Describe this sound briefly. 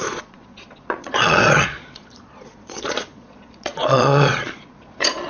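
Slurping hot pork-bone stew broth from a spoon.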